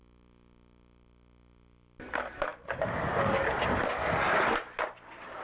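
Skateboard wheels rolling on a smooth, hard store floor, starting suddenly about one and a half seconds in, with several sharp clacks along the way. Before that there is only a faint steady hum.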